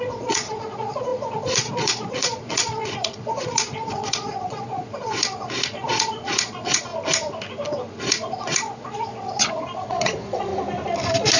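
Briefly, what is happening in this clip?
Kitchen knife slicing eggplant on a plastic cutting board.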